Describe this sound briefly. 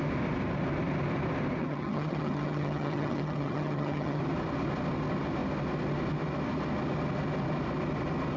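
Steady cabin noise of a Boeing 737-800 at cruise, heard from inside the cabin: a constant low drone from its CFM56-7B engines under a rush of airflow.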